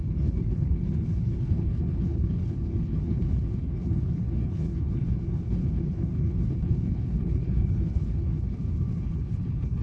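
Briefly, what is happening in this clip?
Jet airliner cabin noise in flight: a steady low rumble of engines and rushing air, with a faint steady hum on top.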